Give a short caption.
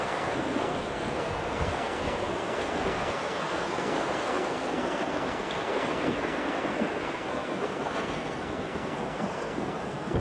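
White-water river rapids rushing around a tandem open canoe as it is paddled downstream: a steady, unbroken noise of moving water.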